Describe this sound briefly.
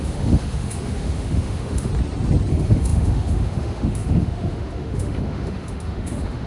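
Low, uneven rumble of city street noise: distant traffic mixed with wind buffeting the microphone.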